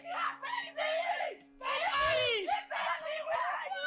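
Women screaming and shouting during a physical fight, with one long scream about two seconds in that falls in pitch.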